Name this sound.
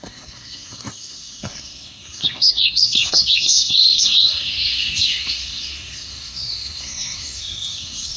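songbird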